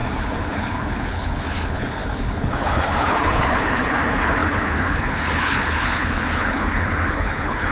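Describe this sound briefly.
Sandstorm wind rushing steadily, with low rumbling buffets on the microphone.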